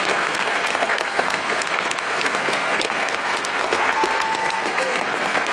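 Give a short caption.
Audience applauding steadily, a dense patter of many hands clapping.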